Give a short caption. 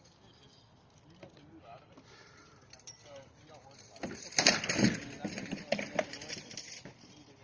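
Rattan swords striking shields, helms and armour in SCA heavy combat, coming in three flurries of sharp cracks and clanks.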